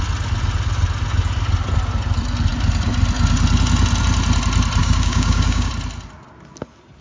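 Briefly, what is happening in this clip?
Moto Guzzi Quota 1000's air-cooled 90-degree V-twin running at a fast idle, the fault being that it will not idle down even with the idle screw all the way out.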